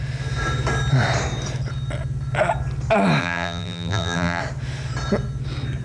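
A man straining at a bench press, letting out several short grunts and gasps that fall in pitch, over a steady low hum.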